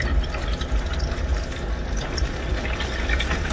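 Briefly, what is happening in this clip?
Floured chicken pieces deep-frying in a pot of hot oil: a steady sizzle broken by many small crackles and pops.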